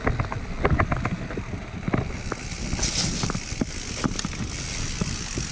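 Mountain bike descending a rough dirt trail: wind buffeting the microphone with a steady rumble, and the bike rattling and knocking over roots and rocks, with a short hiss about three seconds in.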